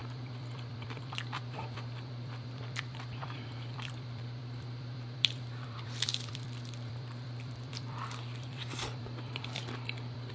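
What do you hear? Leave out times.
A person eating close to the microphone: scattered crisp crunches as she bites a fried egg roll, with quieter chewing between them. A steady low hum runs underneath.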